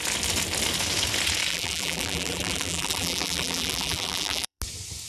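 Sliced potatoes sizzling and crackling as they fry in butter in a frying pan on a wood stove. The sound drops out for a moment about four and a half seconds in, then the sizzling carries on a little thinner.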